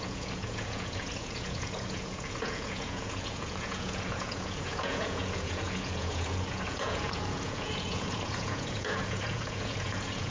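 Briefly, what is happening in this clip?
Chicken pieces shallow-frying in hot oil with a faint steady sizzle.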